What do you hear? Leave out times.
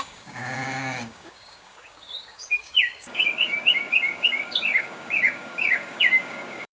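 Two bleats from a sheep or goat.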